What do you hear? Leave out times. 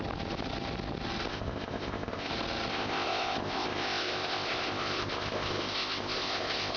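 Motorboat engine running steadily at speed while towing, its pitch drifting slowly, over the rush of the wake.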